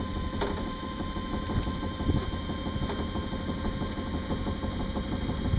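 Homemade electric boat drive, an electric motor turning a straight propeller shaft, running steadily under load with an even whine.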